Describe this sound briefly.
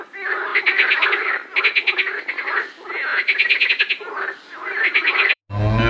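A sequence of animal calls. First come two runs of short, high-pitched bird calls, four or five in each run. A long rasping, pulsing call follows.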